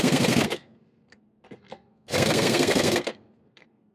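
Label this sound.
impact wrench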